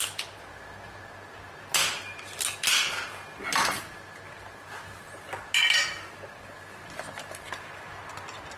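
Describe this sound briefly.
A dozen or so sharp clicks and snaps at irregular intervals, some in quick clusters, made while desoldering a MOSFET from a switch-mode power supply circuit board.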